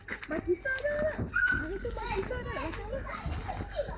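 Children's voices chattering in short, broken bursts, softer than the nearby adult voice.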